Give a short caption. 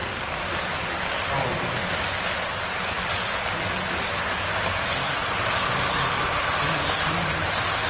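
HO-scale model trains running past at track level: a steady rolling rumble of metal wheels on the rails.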